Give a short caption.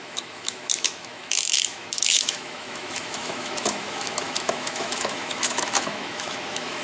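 Hand tool turning the valve cover screws into a small 79.7 cc generator engine.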